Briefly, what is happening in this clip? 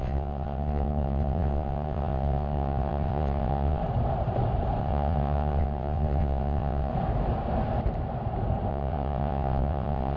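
Steady rushing wind and road rumble on the microphone of a moving bicycle.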